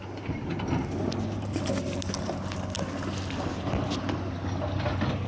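A steady low engine hum, with scattered clicks and crunches of steps on creek-bed stones and one sharp click about three and a half seconds in.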